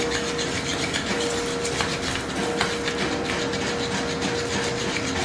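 Motorised flopping-fish plush toy running: its small motor gives a steady whine that drops out briefly every second or two, over the fabric fish flapping and brushing on the laminate floor, with a few light clicks.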